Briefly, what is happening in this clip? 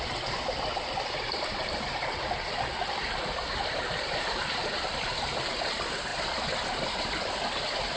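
Small creek waterfall running in thin cascades over stepped bedrock ledges: a steady rush and trickle of falling water.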